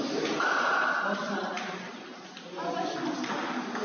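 Table tennis balls clicking off tables and paddles around a playing hall, with a loud voice calling out briefly about half a second in and fainter voices later.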